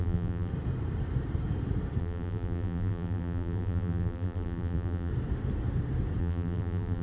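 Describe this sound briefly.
Intermodal freight train's cars rolling past, a steady low rumble muffled by closed car windows.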